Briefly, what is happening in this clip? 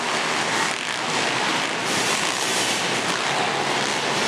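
Several pit bikes racing together, their small engines running hard as a continuous, dense engine noise.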